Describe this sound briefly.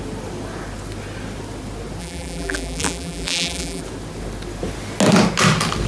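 Sharp plastic clicks as the cap of a highlighter pen is pulled off and snapped back on.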